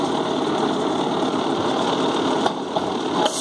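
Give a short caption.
Electric rebar cutting machine running steadily, its motor and gear drive making a continuous mechanical drone, with a few sharp metallic clanks of steel reinforcing bars at the cutter.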